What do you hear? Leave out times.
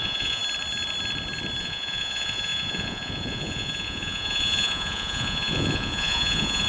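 Level-crossing warning bell ringing steadily, the signal that a train is approaching.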